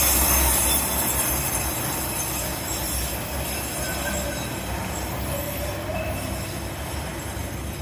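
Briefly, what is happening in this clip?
Siemens light rail trains running on curved street track.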